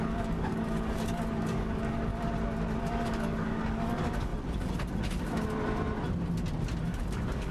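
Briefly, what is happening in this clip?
Vauxhall Corsa 1600 rally car's engine, heard from inside the cabin, held at a steady note under full throttle on gravel, with stones clattering against the underside.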